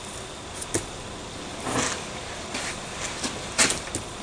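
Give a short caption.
Gloved hands pressing and sliding over a high-density foam board set in a concrete countertop mold: soft rubbing with a few sharp clicks and light knocks scattered through.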